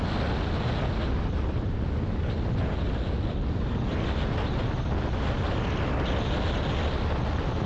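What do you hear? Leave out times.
Dual-sport motorcycle riding at a steady cruising pace on a gravel road: the engine runs evenly, mixed with wind noise on the microphone.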